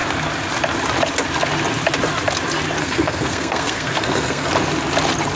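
Shallow river stream running over stones, a steady rushing and gurgling with small bubbling blips and a few sharp clicks.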